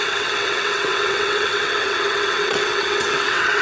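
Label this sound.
spot welder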